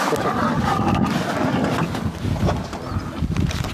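A lioness struggling with a waterbuck she has pulled down. A drawn-out animal call comes in the first second or so, over rustling and a few sharp knocks from the struggle in the grass.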